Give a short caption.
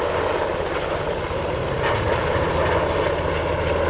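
RCAF CH-148 Cyclone helicopter in flight.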